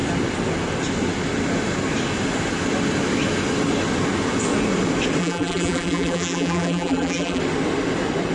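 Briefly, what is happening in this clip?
A train running at the station: a steady low noise with short, high-pitched squeaks and ticks scattered through it.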